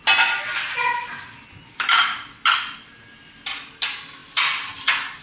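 Dishes and cutlery knocking and clinking on a kitchen counter: about eight sharp strikes, each ringing briefly, spread unevenly.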